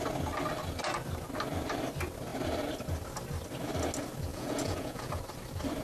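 Small clicks and taps of a hard 3D-printed plastic tensioner part and metal hardware being handled and fitted, the sharpest click about half a second in.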